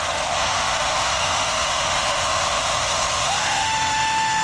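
Old full-size 4x4 doing a burnout: the engine is held at steady high revs while the rear tyres spin on the pavement, giving a loud, even, unbroken noise. A single held high tone joins in about three and a half seconds in and stops just before the end.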